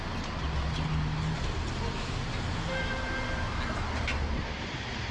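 Road traffic going past, a steady low rumble of cars on the street.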